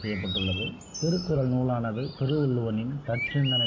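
A man's voice speaking, with birds chirping in short, high whistled notes in the background.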